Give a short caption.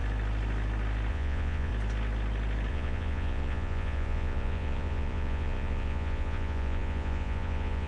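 Kioti compact tractor's diesel engine running steadily at idle close by, an even, unbroken drone.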